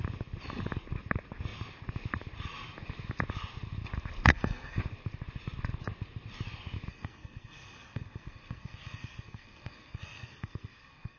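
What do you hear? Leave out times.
A windsurf board running over choppy water: water rushing along the hull with many sharp slaps as it hits the chop, under a low rumble of wind on the microphone.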